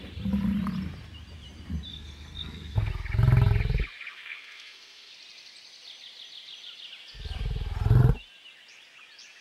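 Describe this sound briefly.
American bison bellowing.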